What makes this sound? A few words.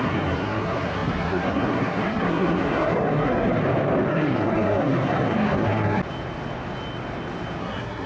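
jet engine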